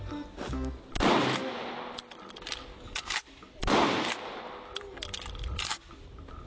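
Two pump-action shotgun shots about two and a half seconds apart, each followed by a ringing echo. Several shorter sharp clicks come between and after the shots.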